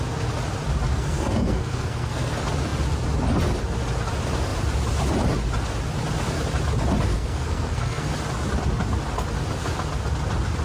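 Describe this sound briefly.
Motor yacht pounding through heavy seas: a steady low rumble of engine and wind.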